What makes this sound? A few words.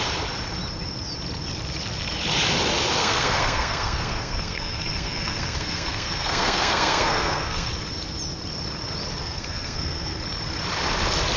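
waves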